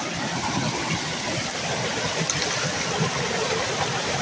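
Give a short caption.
Water running steadily into a culvert that is partly blocked by a beaver's packed sticks and gravel.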